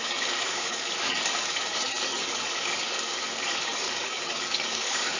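Chicken masala simmering in oil in an open aluminium pressure cooker: a steady bubbling sizzle.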